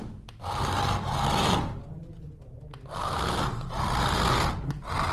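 Cheap toy remote-control car's small electric drive motor whirring in several bursts of a second or so, with short gaps between, as the remote's buttons are pressed and the wheels spin and the car runs across a tabletop.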